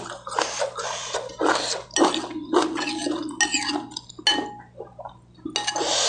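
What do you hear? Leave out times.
Eating soupy fried noodles: a metal spoon and fork clink and scrape against a ceramic bowl, between slurps of noodles and broth.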